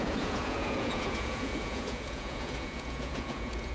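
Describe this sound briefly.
Stadler FLIRT electric multiple unit passing at speed: loud rolling noise of wheels on rail, with a high whine that falls slightly in pitch and scattered clicks of the wheels over the track, fading as the train draws away.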